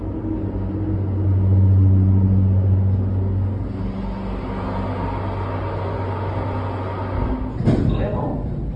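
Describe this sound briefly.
Otis hydraulic elevator's power unit humming steadily as the car travels, heard from inside the car.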